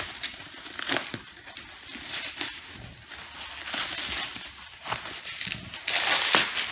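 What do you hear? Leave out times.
Bubble wrap being pulled open and unwrapped by hand.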